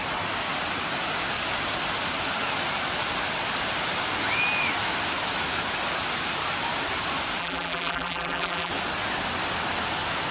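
Steady wash of surf breaking along a crowded beach, mixed with faint crowd murmur. A short, high arching chirp sounds once about four and a half seconds in.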